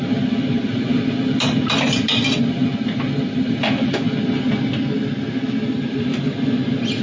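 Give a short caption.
Metal cookware clinking and knocking: a steel pot and its tongs being handled.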